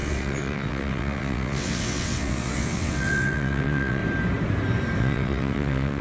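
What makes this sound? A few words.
train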